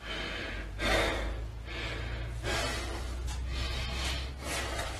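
A man breathing hard, a series of long, audible breaths in and out, over a faint low hum that stops just before the end.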